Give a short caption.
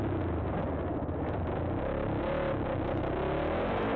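Dirt bike engine running hard, heard from the rider's helmet.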